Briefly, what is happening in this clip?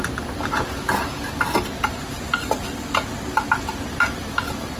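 A slotted nylon turner scraping and tapping against a square aluminium camp pan in irregular short clicks as curry powder is dry-roasted in it, over the steady rush of a small gas burner.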